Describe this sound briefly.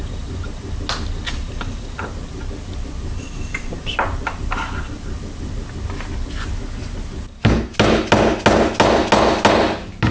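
Mallet blows on a wooden dowel, ramming bentonite clay down into a PVC rocket motor tube.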